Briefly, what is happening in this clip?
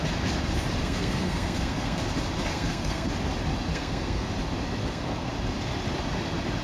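Freight train of ethanol tank cars rolling past, the steel wheels running steadily over the rails with a constant rumble.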